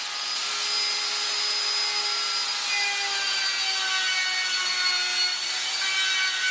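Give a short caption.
DeWalt handheld router running and cutting into a high-density polyethylene cutting board. It gives a steady high whine that wavers slightly in pitch as the bit is pushed through the plastic.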